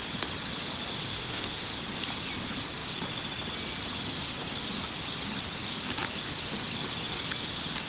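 A horse grazing close by, cropping wet grass: short, crisp tearing clicks, irregular and sometimes two or three close together. Under them runs a faint, steady, high-pitched hum.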